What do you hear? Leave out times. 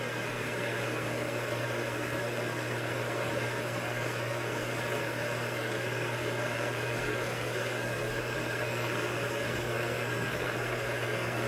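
Steady machine hum with a constant low drone and an even hiss underneath, unchanging throughout: running equipment such as a cooling fan.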